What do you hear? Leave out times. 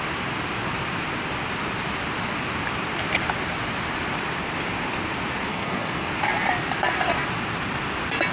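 A spork and a steel cup knocking and clinking against a small nonstick camping pan while flour and water are stirred into bannock dough. The clinks are sharp and come at irregular intervals.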